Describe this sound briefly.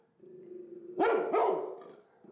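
Golden retriever barking.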